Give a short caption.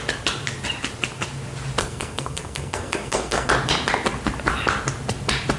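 Quick clapping clicks of palms held together striking the top of the head in an Indian head massage.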